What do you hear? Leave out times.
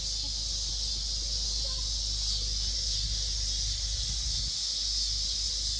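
Steady, high-pitched chirring of an evening insect chorus, with a low rumble underneath.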